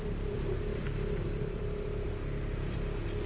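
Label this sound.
UTV engine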